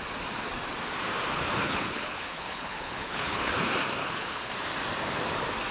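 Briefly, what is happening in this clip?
Small surf breaking and washing up a sandy beach, with wind buffeting the microphone. The wash swells and eases a few times.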